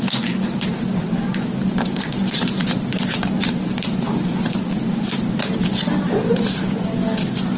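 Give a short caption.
Sheet of paper being folded and creased by hand on a table as a paper airplane: scattered crisp rustles and sharp taps and clicks as fingers press the folds flat, over a steady low hum.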